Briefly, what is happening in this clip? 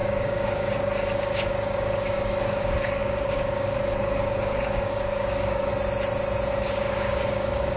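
A steady machine hum holding one constant tone over a low rumble.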